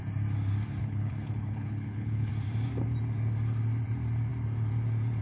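Steady low drone of an idling engine, heard from inside a car.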